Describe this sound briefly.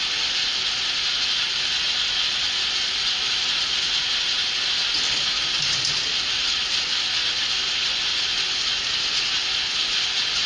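K'nex marble-run machine running: a steady hissing whir from its motorized ball lift and balls rolling along plastic track.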